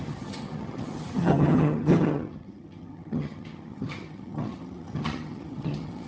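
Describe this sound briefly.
Household knocks from setting a dining table and moving its wooden chairs.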